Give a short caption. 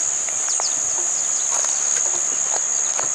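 A steady, high-pitched insect drone that never lets up. Beneath it are scattered rustles and small snaps of grass and leaves.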